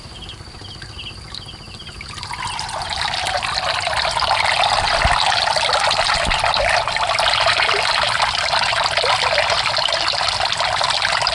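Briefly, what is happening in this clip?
Water pouring and trickling out of the slits of a plastic-bottle shrimp trap lifted from a river.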